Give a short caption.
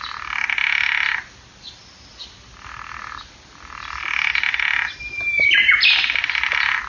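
Wrinkled frog (tsuchigaeru) giving its breeding-season advertisement call.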